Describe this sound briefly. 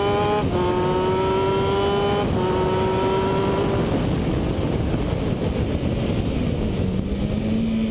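Sport motorcycle engine heard onboard, accelerating hard: the revs climb with a drop at each upshift.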